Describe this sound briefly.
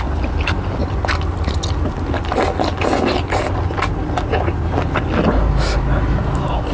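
Close-miked mouth sounds of a person biting and chewing saucy giant prawn meat: a steady run of wet smacking and short sharp clicks.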